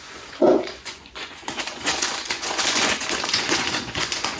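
Plastic accessory bags crinkling as they are handled: a continuous rustle of many small crackles from about a second in until near the end. It is preceded by one short, louder thud.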